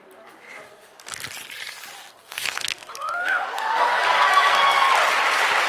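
Thin plastic water bottle crinkling as it is squeezed empty, then a studio audience cheering and whooping, swelling from about three seconds in and holding loud.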